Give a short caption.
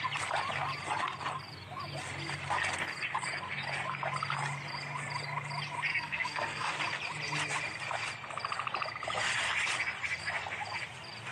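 Frogs croaking and insects chirping in a steady, fast-ticking chorus, with scattered short louder noises over it.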